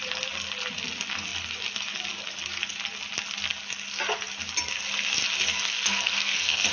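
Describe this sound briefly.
Sliced onions frying in hot oil in a metal kadai, a steady dense sizzle.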